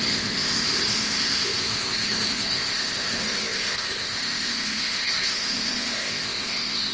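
Handheld angle grinder switched on and running at speed with a steady high whine, then switched off near the end, its pitch falling as the disc spins down.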